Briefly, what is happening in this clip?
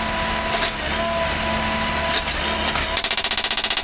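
A railway track maintenance machine running steadily, with a constant whine over its engine noise and a few sharp metallic clanks.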